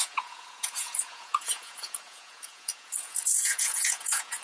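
Scissors snipping through glued magazine paper, trimming the overhanging strip ends off a card: a few faint clicks at first, then a quick run of cuts from about three and a half seconds in.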